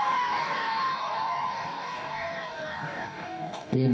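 Several distant voices overlap, and one holds a long high wavering call that slowly falls in pitch before fading.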